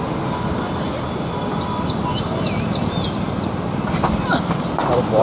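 A cricket bat striking the ball once: a single sharp crack about five seconds in, over quiet outdoor background.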